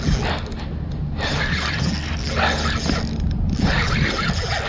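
Fishing reel being cranked to retrieve a lure, its gears and ratchet clicking, over a steady low hum.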